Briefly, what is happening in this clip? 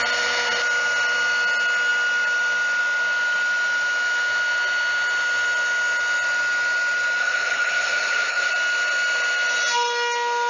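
CNC router spindle running with a steady high whine while milling a wooden slat, with cutting noise underneath.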